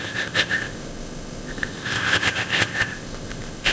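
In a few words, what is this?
knife scraping plaster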